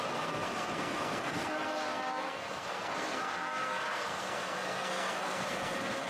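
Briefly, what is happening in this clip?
Ballast regulator rolling past on the rails with its engine running and its wheels clicking over the track joints and crossings.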